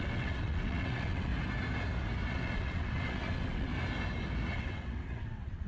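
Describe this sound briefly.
Two trains passing over the level crossing in turn.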